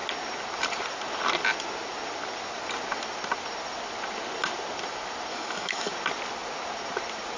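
A few light, scattered clicks and knocks from a camera tripod being handled and adjusted, the sharpest one about four and a half seconds in.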